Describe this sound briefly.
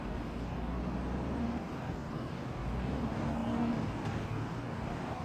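Road traffic: cars passing on a busy street.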